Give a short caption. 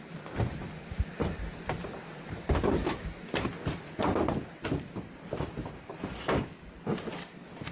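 Irregular knocks, clacks and small metallic rattles of hands-on work on a sheet-metal roof: footsteps and tools set down and picked up on the metal sheets, including a caulking gun and a bag of screws.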